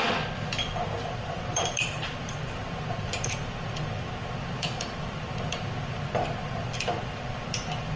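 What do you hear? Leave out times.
Metal clinks and knocks as a multiple spindle drill head is seated onto a drill press quill and its clamp collar is tightened with a small wrench.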